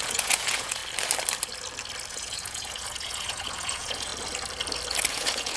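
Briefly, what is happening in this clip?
Water running and splashing in an aquarium, with scattered clicks and knocks.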